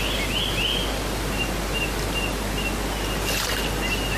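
Small birds chirping in short, repeated high notes over a steady riverside hiss, with a brief burst of noise about three and a half seconds in.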